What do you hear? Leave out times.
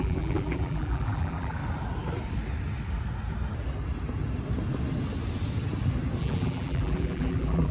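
Cars driving past on a multi-lane road, a steady low rumble of engines and tyres.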